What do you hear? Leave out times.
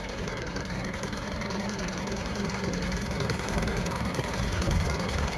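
Scania P124 400's DSC12 six-cylinder diesel idling steadily.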